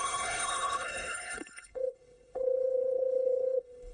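A telephone ringing for about two seconds and stopping suddenly, followed by a short beep and then a steady single tone on the phone line lasting just over a second.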